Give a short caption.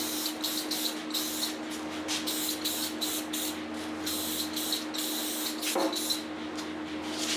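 Aerosol spray-paint can hissing in many short bursts as black paint is sprayed on, with a steady low hum underneath.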